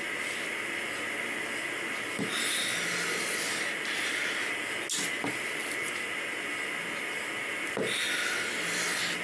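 Chef's knife slicing down through a set pumpkin jelly dessert and knocking on a wooden cutting board: four sharp knocks, the loudest about seven and a half seconds in. A faint steady high hum lies underneath.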